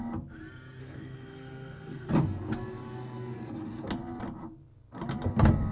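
Pioneer LaserDisc player's transport returning the laser pickup from side B to side A after eject is pressed. A steady motor whine with a few sharp mechanical clicks, a brief lull about five seconds in, then louder mechanism noise near the end.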